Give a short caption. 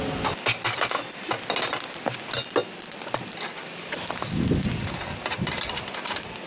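Steel shovel scraping and scooping hot coals in a steel fire pit, with many sharp clinks and knocks as the charcoal chunks tumble and hit metal.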